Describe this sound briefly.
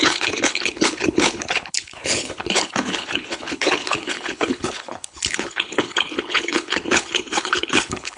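A person eating ramen.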